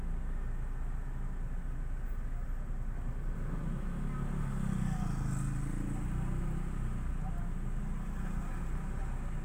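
Low, steady rumble of a car's engine and tyres heard from inside the cabin while driving slowly on a town street. A nearby engine swells louder for a couple of seconds about halfway through.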